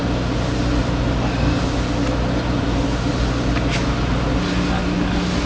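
A fan-driven machine running steadily, with a low hum and an airy hiss.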